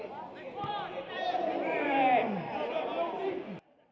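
Several footballers' voices shouting and calling to each other during play, overlapping, with the loudest call a little after two seconds in; the sound cuts off abruptly near the end.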